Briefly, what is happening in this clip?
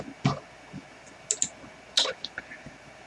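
Scattered clicks from a computer mouse and keyboard: about a dozen short, sharp ticks at irregular intervals.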